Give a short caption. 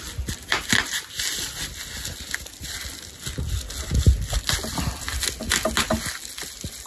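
Woven plastic sack rustling and crinkling as it is tucked and pressed by hand into a wooden cassava press box.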